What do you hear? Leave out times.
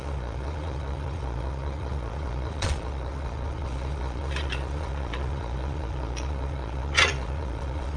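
Mack tri-axle log truck's diesel engine running loud under load, heard from inside the cab.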